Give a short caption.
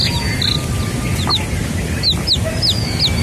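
Desi hen and her brood of chicks.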